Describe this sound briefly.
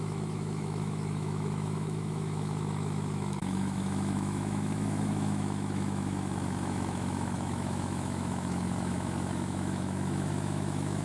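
Powertrac Euro 45 Plus tractor's diesel engine running steadily under load while it drives an 8-foot rotavator through soil.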